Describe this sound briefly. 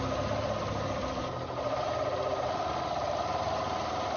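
Motorcycle engine running while riding at low speed, its note rising and falling a little with the throttle.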